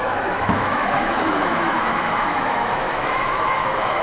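Soundtrack of a short film playing over a lecture hall's loudspeakers: a steady, indistinct mix of voices and noise. A short low bump comes a little under a second in.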